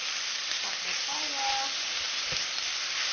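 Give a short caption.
Cabbage leaves sizzling in hot oil in a frying pan while they are tossed with tongs, a steady hiss throughout. A few knocks come through.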